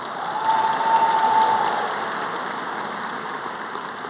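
Audience applauding, swelling about half a second in and slowly fading toward the end, with a faint steady tone over the first two seconds.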